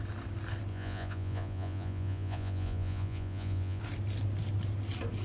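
Knife slicing through the crispy skin and breast meat of a roast guinea fowl on a wooden chopping board, giving a run of faint, irregular crackles and small clicks. A steady low hum lies under it.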